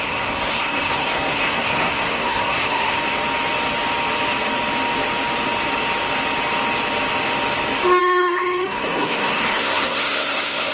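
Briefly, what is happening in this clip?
Railway train at a station platform.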